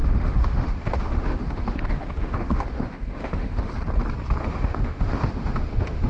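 Mountain bike descending a rough natural singletrack: tyres rolling over dirt and stones, with a constant clatter of short knocks and rattles from the bike and a steady low rumble.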